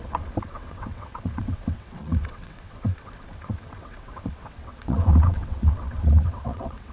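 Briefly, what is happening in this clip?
Underwater handling noise heard through a camera housing: irregular dull knocks, thumps and light clicks as a speargun and a speared corvina are handled.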